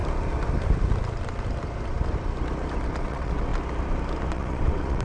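A motor vehicle running along a road, its steady engine and road noise mixed with wind rushing on the microphone.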